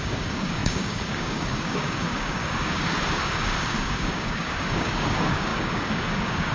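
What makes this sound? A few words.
campfire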